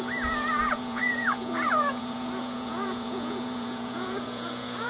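Week-old Portuguese Water Dog puppies whimpering and squeaking: a run of short, high squeals, many in the first couple of seconds and a few more near the end, over a steady low hum.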